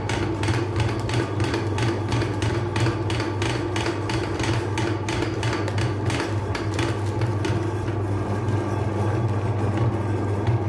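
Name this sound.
meat grinder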